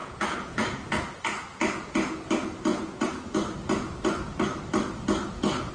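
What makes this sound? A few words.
cooking pot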